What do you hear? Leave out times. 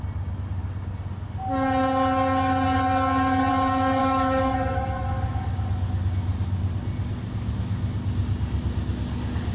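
Norfolk Southern locomotive 4117's air horn sounding as the freight train approaches.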